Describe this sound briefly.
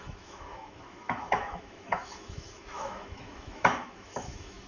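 Hands kneading raw minced beef kabab mixture in a glass bowl: soft squishing broken by about six sharp knocks of the glass bowl.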